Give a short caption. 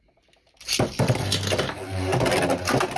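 A few small plastic clicks.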